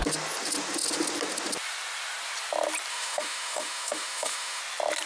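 A low thump as the rack of beef ribs is turned over on the plastic cutting board, then a seasoning shaker shaken over the meat: a run of short, light taps and rattles, about two a second.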